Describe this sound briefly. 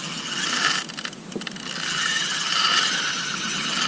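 A spinning reel's drag whirring steadily as a hooked fish pulls line off in a run.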